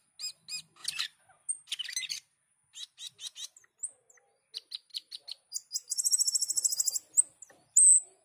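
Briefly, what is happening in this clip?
Asian glossy starling (cucak keling) singing in spurts: fast buzzy trills, high whistled notes and short chirps.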